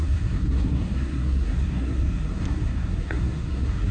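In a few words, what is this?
bus engine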